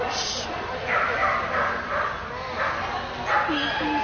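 A dog barking, about six quick, high barks starting about a second in.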